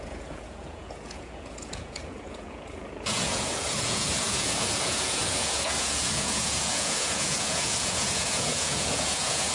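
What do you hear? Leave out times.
Pressure-washer lances blasting water onto a car's body.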